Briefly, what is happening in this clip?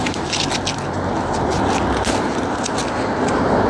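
Olive leaves and twigs rustling as a hand grabs and strips leaves from an olive tree's branches. Several sharp snaps come through as leaves break off.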